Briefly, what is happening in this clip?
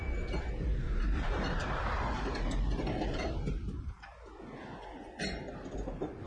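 Irregular metallic clinks and knocks of hand tools and steel parts as a lowbed trailer's fittings are taken apart, over a steady low rumble.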